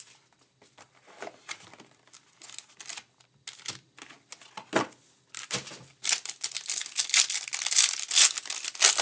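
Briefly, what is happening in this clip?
Foil trading-card pack wrapper crinkling and tearing as it is opened by hand.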